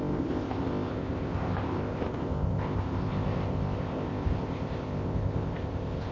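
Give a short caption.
Street ambience.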